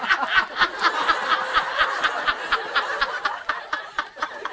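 A woman laughing hysterically in a rapid, staccato run of short bursts, about six a second.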